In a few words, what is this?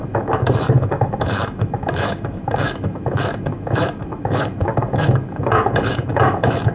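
ratchet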